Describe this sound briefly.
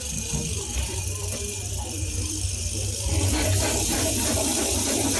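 A porcupine rattling and shaking its raised quills.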